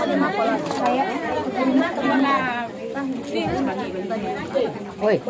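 Women's voices talking over one another in lively chatter, with a short lull in the middle.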